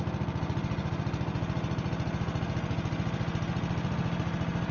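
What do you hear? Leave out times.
Small engine running at a steady speed, with a low even hum.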